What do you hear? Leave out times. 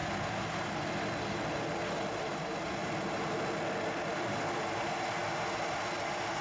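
Airliner jet engines running steadily, a continuous rushing noise with a thin steady whine. An Airbus A320-family jet is on its takeoff roll and a Boeing 737 is on the taxiway close by.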